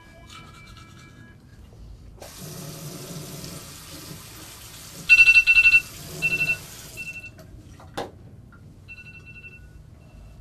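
Bathroom sink tap running, water splashing into the basin for about five seconds, then turned off, with a click shortly after. Loud short high-pitched buzzes cut in over the water about halfway through, and twice more, quieter, near the end.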